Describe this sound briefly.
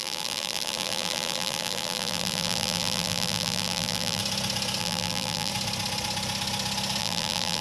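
A 1955 Nash Metropolitan's small Austin-built four-cylinder engine idling steadily, heard at the open engine bay.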